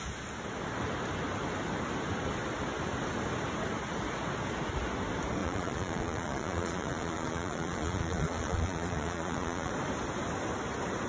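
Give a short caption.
Fast mountain river rushing through whitewater rapids and around boulders in a canyon: a steady, loud rush of water.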